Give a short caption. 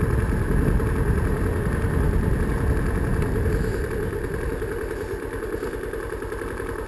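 Bashan Storm 250 motorcycle engine running hard at about 60 mph with a loud rush of road and wind noise.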